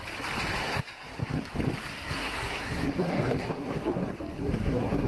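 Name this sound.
wind and water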